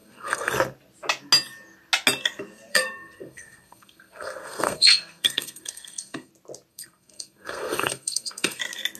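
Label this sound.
spoon and bowl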